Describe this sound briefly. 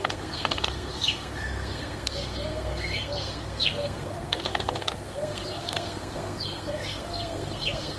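Birds chirping.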